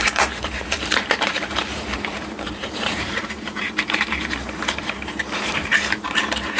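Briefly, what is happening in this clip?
Small retail box being opened and its packaging handled: crinkling and rustling.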